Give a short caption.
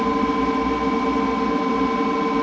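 Electric arc welding on steel: after a steady hum.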